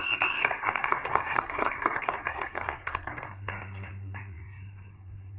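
Small audience applauding, with a short high whistle at the start. The clapping is dense for about three seconds, then thins out and dies away.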